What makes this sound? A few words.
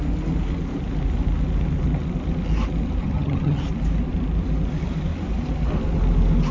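boat engine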